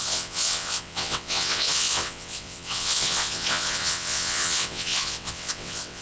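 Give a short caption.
Card stock rustling and rubbing as a folded handmade greeting card is closed, turned over and slid flat onto a craft mat, with irregular scrapes and light clicks.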